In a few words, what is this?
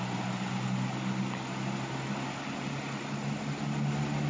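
machinery hum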